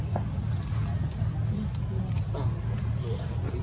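Baby monkey giving short, high-pitched rising squeaks, about one a second, over a steady low hum.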